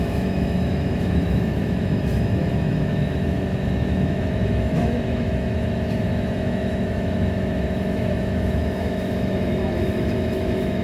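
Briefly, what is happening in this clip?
Inside an SMRT C151 metro train: steady rumble and electrical hum of the car as it draws into a station and stands.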